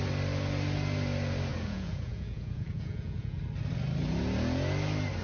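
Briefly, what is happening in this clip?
ATV engine revving hard as the quad churns up a deep mud bank.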